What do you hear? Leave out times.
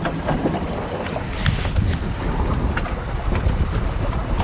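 Wind buffeting the microphone and water washing and splashing against the hull of a Wanderer sailing dinghy under way, with a low rumble and short sharp ticks scattered throughout.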